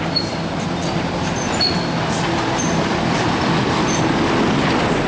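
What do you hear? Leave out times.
A truck driving down a cobblestone street: its engine and the rumble and rattle of its tyres on the cobbles grow steadily louder as it approaches.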